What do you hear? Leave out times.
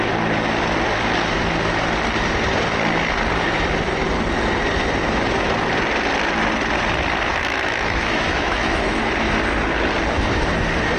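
Helicopter running on the helipad with its rotor turning, before lift-off: a steady, loud mix of turbine and rotor noise with a constant low hum.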